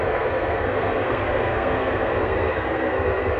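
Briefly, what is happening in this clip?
Boeing 767-300 airliner's twin turbofan engines running steadily at idle while the jet stands still: an even, unchanging rush with a faint high whine coming and going.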